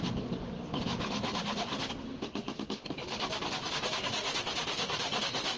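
Rapid, repeated abrasive rubbing strokes on a damaged car body: hand bodywork such as sanding or filing.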